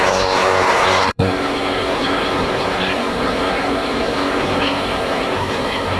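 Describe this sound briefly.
River water flowing with a steady rushing hiss, and scattered birdsong.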